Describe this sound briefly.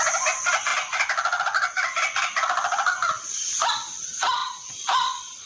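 White-breasted waterhen calling.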